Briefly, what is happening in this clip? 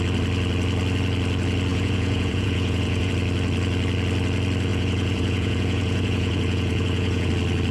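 Dodge Charger HEMI V8 running with catless stainless mid pipes, idling fast and deep just after a cold start.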